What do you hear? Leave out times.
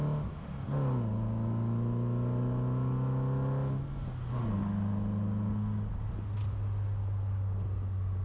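MG Midget's Rover K-series four-cylinder engine accelerating hard through the gears.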